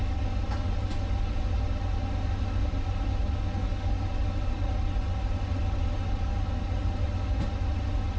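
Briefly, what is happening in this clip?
Steady flight-deck background noise of an Airbus A350: a constant low rumble with a steady machine hum, as from the cockpit's ventilation and equipment cooling.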